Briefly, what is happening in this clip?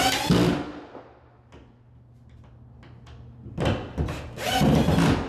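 Cordless drill/driver tightening screws through a plastic shelf support into wall anchors.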